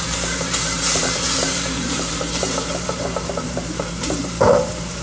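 Raw rice sizzling as it is stirred and fried in hot oil in a pan, with a spoon clicking and scraping against the pan. A single loud knock a little after four seconds in.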